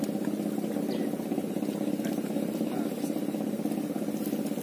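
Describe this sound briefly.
Steady, even drone of a boat engine running out on the water, holding one pitch throughout.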